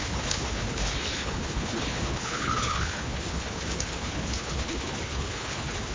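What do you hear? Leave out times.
Steady rain falling with a dense patter of drops.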